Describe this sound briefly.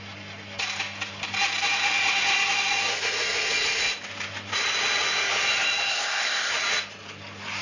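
Bandsaw running and cutting a thin metal sheet: a steady motor hum under a loud hiss of the blade through the metal.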